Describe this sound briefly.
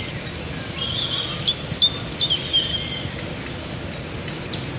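Forest ambience.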